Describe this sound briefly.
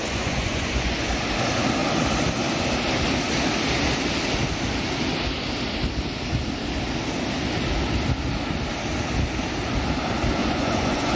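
Ocean surf washing up the beach, a steady rushing noise, with wind buffeting the microphone and giving a heavy rumble.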